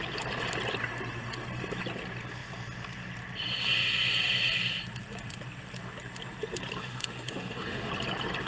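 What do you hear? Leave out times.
Scuba diver breathing through a regulator underwater.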